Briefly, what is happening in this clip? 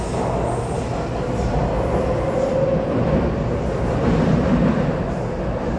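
Taipei Metro C371 train heard from inside the car as it pulls away into the tunnel: a steady rumble of steel wheels on the rails with a hum from the traction motors, growing slightly louder as it gathers speed.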